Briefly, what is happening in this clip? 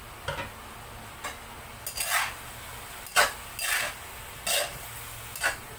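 Spatula stirring and scraping a bell pepper, black fungus and sliced pork stir-fry in a wok.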